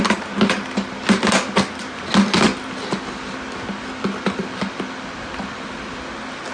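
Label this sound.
clicks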